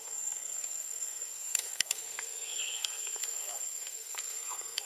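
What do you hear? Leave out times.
Tropical forest ambience: a steady high-pitched insect drone.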